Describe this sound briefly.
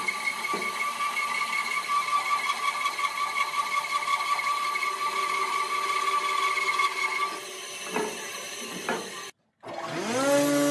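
Bandsaw ripping a natural tree branch lengthwise, its blade cutting with a steady high whine.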